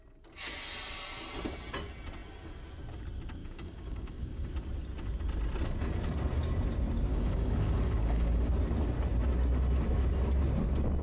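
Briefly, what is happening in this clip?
Manx Electric Railway tramcar 32, dating from 1906, running along the line.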